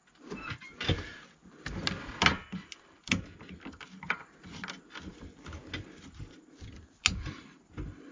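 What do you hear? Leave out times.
Irregular small clicks, taps and scrapes of a screwdriver and hands working the screws and plastic housing of a Freightliner turn signal switch on the steering column.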